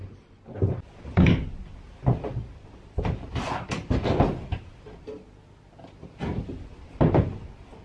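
Footsteps and knocks on the bare floor of an empty, stripped-out cargo van: a run of irregular thuds, the loudest about a second in and near the end, with a quick clatter of several knocks around three to four seconds in.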